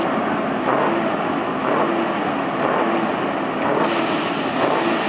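Heavy truck diesel engines revved hard and repeatedly, blowing black smoke from their exhaust stacks; a loud, dense rumble that swells about once a second.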